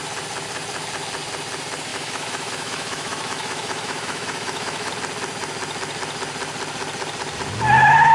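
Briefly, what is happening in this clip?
Homemade six-cylinder Stirling engine running with a faint, fast, even ticking.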